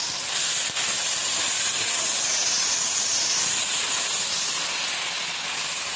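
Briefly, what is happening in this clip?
Dates, onion and green chillies sizzling in a hot pan as a wooden spatula stirs tomato sauce through them.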